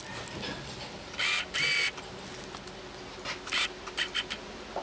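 A fillet knife working on a small largemouth bass on a wooden cleaning board: several short, crunchy scraping cuts near the end. Earlier, about one and a half seconds in, come two louder brief sounds with a squeaky edge.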